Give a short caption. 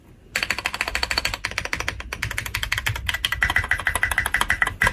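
Minivan 40% mechanical keyboard being typed on: a steady stream of key clacks, a brief pause.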